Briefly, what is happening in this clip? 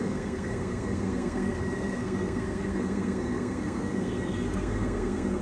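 Weil-McLain cast-iron steam boiler firing steadily on its power burner while making steam: an even burner-blower hum with a constant high whine.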